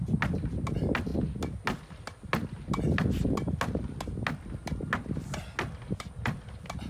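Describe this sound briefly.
Tennis ball hit again and again against a tennis backboard in a continuous forehand rally.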